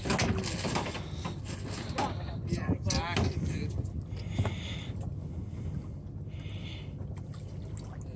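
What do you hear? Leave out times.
Boat engine idling with a steady low rumble.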